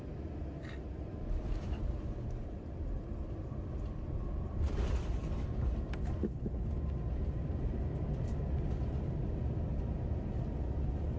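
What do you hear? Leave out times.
Cabin noise of an Airbus A350-900 rolling out on the runway after touchdown: a loud, heavy rumble from the wheels and Rolls-Royce Trent XWB engines.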